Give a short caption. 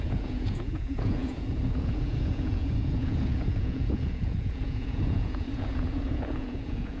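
Mountain bike ride on a dirt trail: tyres rolling and rattling over the ground, with wind on the microphone.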